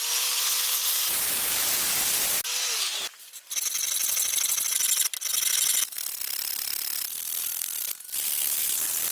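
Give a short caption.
Angle grinder with a flap disc grinding a 5160 spring-steel knife blade in long passes, with two short breaks where the grinder runs freely with a steady whine.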